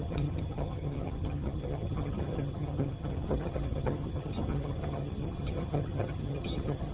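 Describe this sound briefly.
Samsung front-loading washing machine in its wash cycle: the drum turns with a steady motor hum while the wet load sloshes and tumbles.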